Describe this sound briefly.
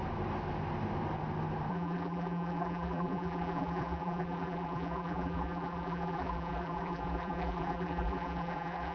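Manchester Metrolink tram running along the line, heard from inside: a steady running noise of wheels on rails with a faint low hum.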